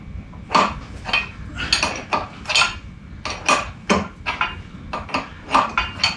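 A metal hand tool clinking and tapping against the bolts and fittings of a turbocharger on a Detroit Diesel 6-71 engine: irregular sharp metal clinks, about two a second.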